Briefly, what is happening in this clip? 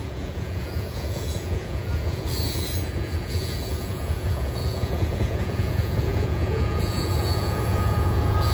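Loaded CSX freight cars rolling past at speed, a heavy steady rumble of wheels on rail with brief high squeals now and then.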